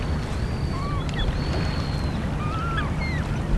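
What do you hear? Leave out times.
Many water birds calling in the background, a steady stream of short overlapping chirps and squawks, over a steady low hum and the wash of water on the flats.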